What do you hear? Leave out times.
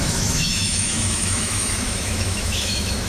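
Freight cars of a CSX manifest train rolling past close by: a steady rumble of steel wheels on rail, with high-pitched wheel squeal coming and going.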